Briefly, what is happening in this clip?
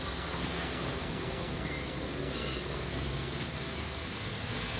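Steady, even rushing noise with a faint low hum underneath.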